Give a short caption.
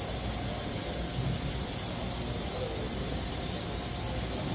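Steady compressed-air hiss from the pneumatics of a robotic press brake cell, over a low machine hum.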